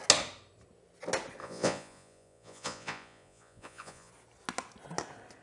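Knocks and light clicks of a plastic motorcycle chin cowl being handled and fitted up under the engine: a sharp knock just after the start, then several softer knocks and clicks.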